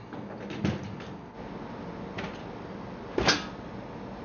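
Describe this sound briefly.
Kitchen work in a ramen shop.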